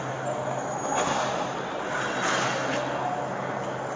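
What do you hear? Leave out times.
Background noise of a large, echoing public lobby: indistinct distant voices over a steady low hum.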